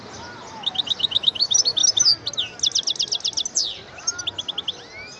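European goldfinch singing. About half a second in it starts rapid runs of short, high repeated notes, mixed with quick twittering phrases, and these return in several bursts.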